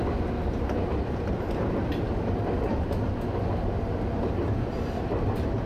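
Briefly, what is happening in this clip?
Electric train of the Toyama Chiho Railway running along the track: a steady running rumble with faint clicks from the rails.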